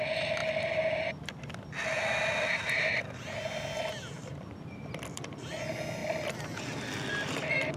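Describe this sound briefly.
Electric gear motors of a Toy State CAT remote-control toy excavator whirring in short stop-start runs as the boom, arm and bucket are driven.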